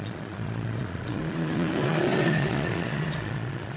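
A motor vehicle driving past: a low engine hum and road noise swell to a peak about two and a half seconds in, then fade.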